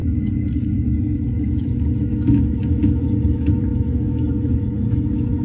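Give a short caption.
Steady low hum of saltwater aquarium pumps and water moving, with a few sharp clicks.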